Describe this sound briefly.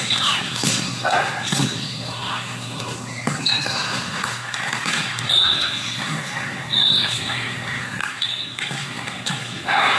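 Indoor volleyball play in a large hall: a series of sharp hits as the ball is struck and bounces on the court, among indistinct shouts and voices of the players, over a steady low hum.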